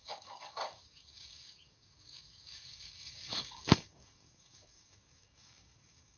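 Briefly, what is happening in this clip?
Soft rustling and crackling of fresh-cut grass as baby rabbits shuffle through it.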